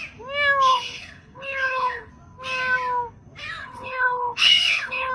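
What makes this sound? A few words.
cat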